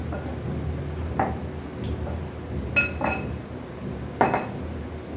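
Metal spoon clinking against a glass mixing bowl while batter is stirred: a handful of separate sharp clinks, three in quick succession near the end.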